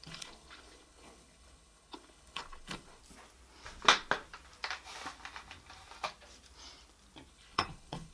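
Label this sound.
pouring drink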